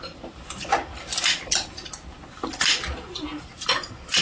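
Kitchen scissors snipping through cooked king crab shell: about six sharp, separate snips and cracks at an irregular pace.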